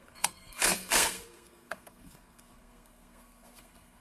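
DeWalt cordless impact wrench with a 10 mm socket firing two short bursts about a second in, driving home the bolts of a scooter's magneto cooling fan. A sharp click comes just before and just after the bursts, then only a low steady hum.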